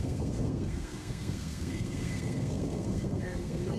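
Handheld electric orbital buffer running steadily, its buffing bonnet rubbing compound around the bearing edge of an acrylic drum shell: a constant motor drone with rubbing noise.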